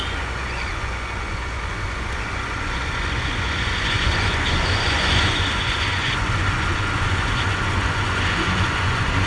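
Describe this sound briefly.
Honda Dazzler motorcycle engine running at road speed, with wind rumbling on the action-camera microphone.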